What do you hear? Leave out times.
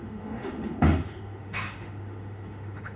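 A few sharp knocks and scrapes from a young parakeet pecking and eating bread in a cardboard box.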